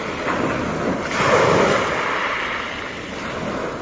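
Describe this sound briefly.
Small sea waves breaking and washing up over a shingle beach.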